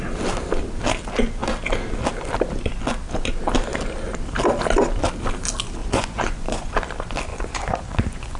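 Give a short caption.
Close-miked biting and chewing of a crisp breaded, deep-fried cheese pork cutlet: a steady run of crunches.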